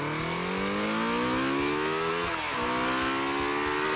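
Kawasaki Z400F-II's four-cylinder engine accelerating hard, its pitch climbing through the revs, with an upshift about two and a half seconds in, after which it climbs again.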